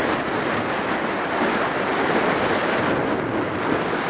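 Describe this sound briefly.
Steady rush of wind over the camera microphone while skiing fast downhill, mixed with the continuous hiss of skis carving on groomed snow.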